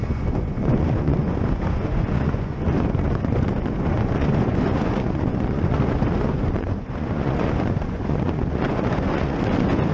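Heavy wind rush buffeting a helmet-mounted microphone in the open seat of a flexwing microlight trike in flight, rising and falling unevenly, with the trike's engine running beneath it.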